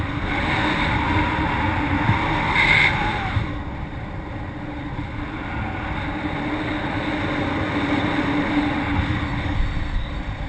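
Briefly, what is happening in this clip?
Airflow rushing over the action camera's microphone during paraglider flight, swelling and easing in several gusts.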